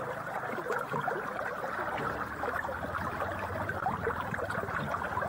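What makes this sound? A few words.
stream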